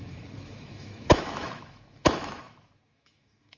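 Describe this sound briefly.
Handgun shots: four shots in two pairs.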